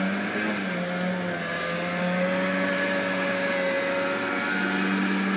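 Snowmobile engine running at a steady pitch after a short rise as it starts.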